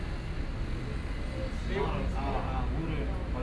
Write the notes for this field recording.
Outside the station, Traffic Sound